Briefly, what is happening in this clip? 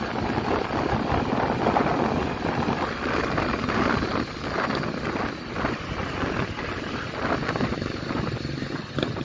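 Motorcycle ride heard from the saddle.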